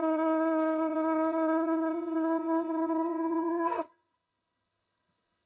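Conch shell trumpet blown in one long, very loud, steady note, held for about four seconds before a brief dip in pitch and an abrupt cut-off.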